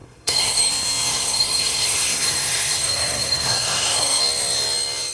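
Table saw running and cutting through a boat stem form, trimming a strip off its bottom edge. The loud, steady saw sound starts abruptly about half a second in and falls away right at the end.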